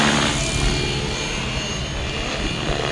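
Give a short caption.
FLY WING FW450 V2 electric RC helicopter, running on a 3S LiPo, flying past with a steady whine from its rotor and motor.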